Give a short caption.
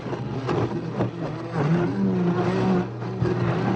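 Vitamix blender motor running at high speed, crushing ice, almonds and frozen fruit for a smoothie.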